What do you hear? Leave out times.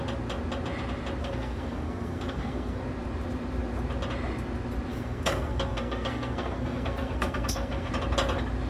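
A steady machine hum runs throughout. Over it come occasional soft rustles and taps as a hand works dry fish-fry coating mix in a glass bowl.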